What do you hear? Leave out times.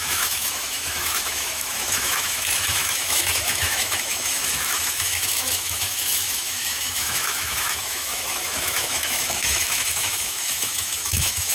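Several battery-powered Plarail toy trains running on plastic track: motors whirring and wheels and cars clattering, with many sharp clicks and knocks.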